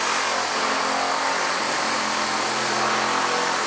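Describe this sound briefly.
Pneumatic air hammer driving a door-skin forming tool, running steadily as it bends the edge of a steel car door skin over to a 45-degree angle.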